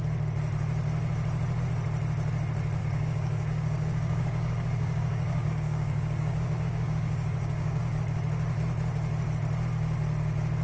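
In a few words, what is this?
snowmobile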